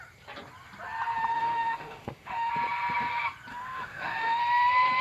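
Domestic chickens calling: three long, drawn-out calls in a row, the last rising in pitch near its end.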